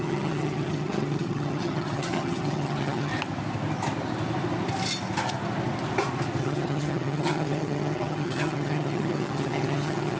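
Steady low rumble of nearby street traffic and engines, with indistinct voices and scattered sharp clicks of a knife tapping a wooden chopping block as fish is filleted.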